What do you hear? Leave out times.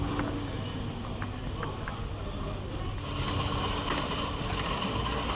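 Background bustle of a busy roadside food stall: a steady noise with scattered light clinks and knocks.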